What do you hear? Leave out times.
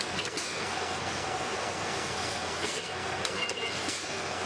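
Working replica of an Otto-Langen non-compressing atmospheric engine running.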